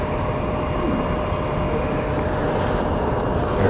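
Steady room noise: an even hiss and low hum with a faint steady tone, and no distinct events.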